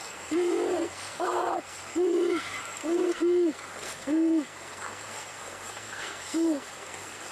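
Hand-whistle hoots blown through cupped hands: about nine short, owl-like notes at uneven intervals, some in quick pairs.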